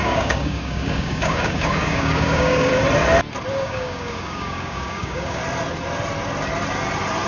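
A four-wheel-drive vehicle's engine running and revving on a dirt track, cut off suddenly about three seconds in. What follows is a quieter stretch with a wavering tune over it.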